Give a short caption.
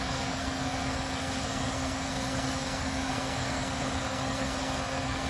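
Diesel engine of a farm harvest machine running steadily while its auger unloads soybeans into a semi grain trailer: an even drone with one held hum-like tone throughout.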